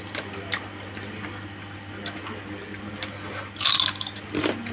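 Eating sounds: scattered small clicks of green mussel shells handled by hand, and about four seconds in one loud crunch as a crispy fried cracker is bitten, followed by a few softer chewing crackles.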